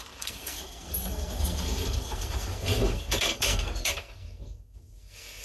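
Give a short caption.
1960s Del Bo traction elevator running with a low rumble, broken by sharp mechanical knocks and clatter from its doors.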